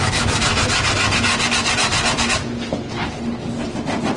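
Cured polyurethane foam being sanded by hand with sandpaper: quick, even back-and-forth strokes that turn fainter about two and a half seconds in.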